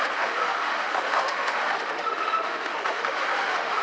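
15-inch gauge miniature railway carriage wheels rolling along the track: a steady running noise with a faint squeal that comes and goes.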